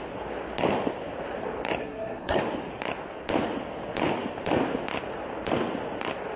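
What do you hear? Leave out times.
Absolute Fireworks Backyard Battle, a 100-shot cake of 15 mm tubes, firing.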